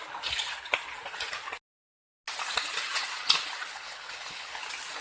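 Light drizzle pattering on forest leaves, a steady soft hiss full of tiny ticks, with a few sharper knocks of wooden poles being handled. The sound cuts out completely for about half a second near two seconds in.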